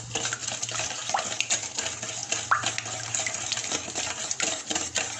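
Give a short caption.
Wire whisk beating eggs, sugar and oil in a stainless steel bowl: fast clinking and scraping of the wires against the metal with liquid sloshing.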